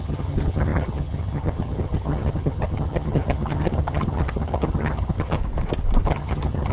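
Hoofbeats of a ridden gaited horse on a dirt-and-gravel trail: a quick, irregular run of clops, several a second.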